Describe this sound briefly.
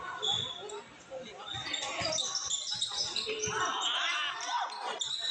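A basketball being dribbled on a hard court, a run of short bounces.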